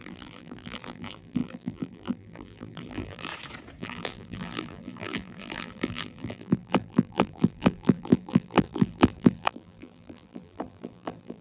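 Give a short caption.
A spoon beating cake batter by hand in a plastic bowl.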